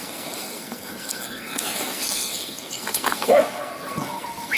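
A dog barking twice, about two-thirds through and again at the end, over a few light clicks and rustles of pea vines being handled during picking.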